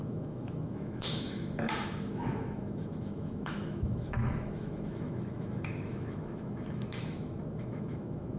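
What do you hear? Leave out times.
Felt-tip markers scratching on paper, broken by several sharp clicks of marker caps being snapped on and off.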